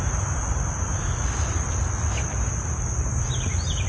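Steady high-pitched chorus of crickets or similar insects over a low rumble. Near the end a few short, falling chirps come in quick succession.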